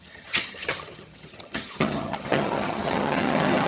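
A few short knocks and clatters, then from about two seconds in a steady rushing noise that grows louder.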